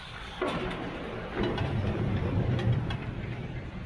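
Chairlift top-station machinery as a chair rides in: a low rumble starting about half a second in, with several clanks as the chair passes over the station's wheels.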